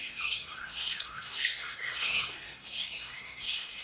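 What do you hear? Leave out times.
A roomful of small cage birds, canaries and finches, chirping and calling over one another in a dense, continuous chatter of short, high calls.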